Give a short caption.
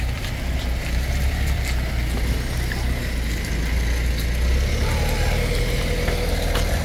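Steady low wind rumble on the microphone from riding a bicycle, with light tyre and road noise.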